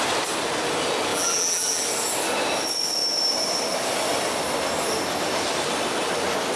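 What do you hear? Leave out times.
Freight train of autorack cars passing close by at speed: a loud, steady rush and rumble of steel wheels on rail with clickety-clack, and brief high-pitched wheel squeals a few times.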